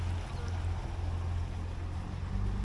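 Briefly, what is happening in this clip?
Motorboat engine running with a steady low hum.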